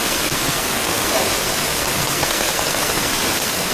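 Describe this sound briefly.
A steady hiss on the helmet-cam microphone, with faint, irregular sharp ticks of paintball markers firing in the distance.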